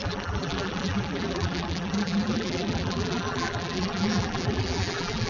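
Road traffic: a steady low rumble of vehicle engines running, with no sharp events.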